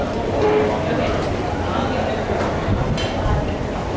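Indistinct chatter of many people over a steady background noise, with no single voice standing out.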